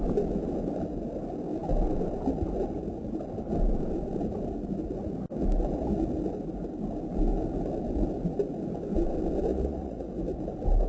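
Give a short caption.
Muffled steady rushing and gurgling of aquarium water circulation.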